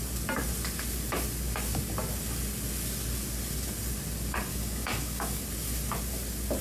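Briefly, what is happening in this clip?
Chopped yellow onion sautéing in olive oil in a skillet, sizzling steadily while being stirred with a spoon that knocks and scrapes against the pan now and then.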